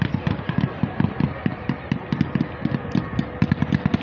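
Fireworks firing a rapid volley of shots, about seven or eight sharp bangs a second, each with a low thump, as fans of comets go up.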